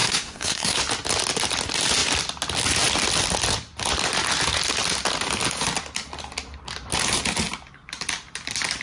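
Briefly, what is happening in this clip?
Toy packaging being handled and opened.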